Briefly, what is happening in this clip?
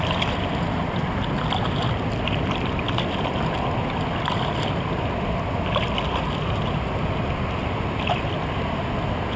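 Kayak being paddled on open river water.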